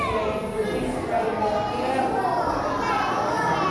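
A crowd of young children talking and calling out at once, many voices overlapping without a break.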